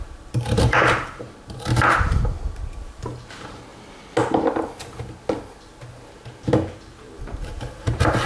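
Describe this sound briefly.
Chef's knife cutting peeled sweet potatoes into chunks on a wooden cutting board.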